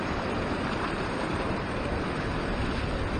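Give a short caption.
Ocean surf washing against a rock ledge, with wind rumbling on the microphone.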